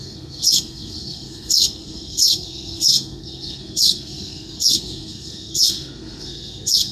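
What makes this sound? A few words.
bird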